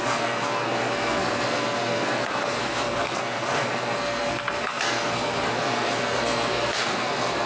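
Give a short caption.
Steady hum of kitchen ventilation throughout.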